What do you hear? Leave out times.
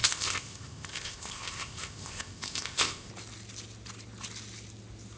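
Red glitter slime squeezed and stretched by hand, giving sticky crackling and popping as air pockets burst.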